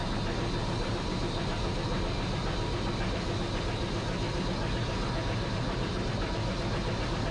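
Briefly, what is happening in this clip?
A train whistle sounds two blasts of several notes at once.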